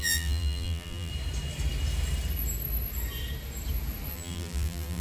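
Busy city street traffic: a steady low rumble of engines and road noise, with faint high tones of horns in the distance during the first couple of seconds.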